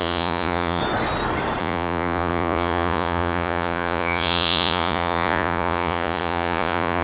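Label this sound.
outdoor ambience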